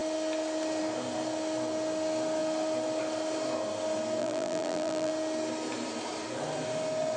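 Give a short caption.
Conventional surface grinder running, its motors giving a loud steady hum with two held tones, while the table traverses back and forth on automatic feed.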